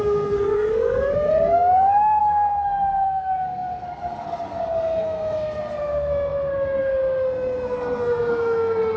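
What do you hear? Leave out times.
Outdoor civil-defense warning siren wailing in slow cycles.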